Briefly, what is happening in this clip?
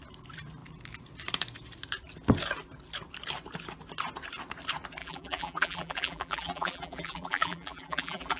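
Pig chewing a crunchy vegetable: a dense, irregular run of crisp crunching and smacking clicks.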